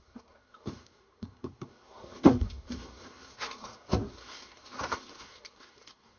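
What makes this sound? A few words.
ceiling paneling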